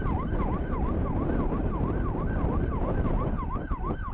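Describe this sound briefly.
Emergency siren in fast yelp.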